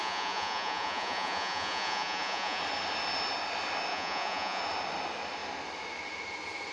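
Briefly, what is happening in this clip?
Tupolev Tu-154M's three rear-mounted Soloviev D-30KU-154 turbofans running at low taxi power: a steady jet rush with a whine.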